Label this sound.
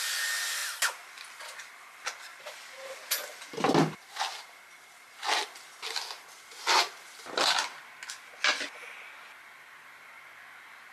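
hair dryer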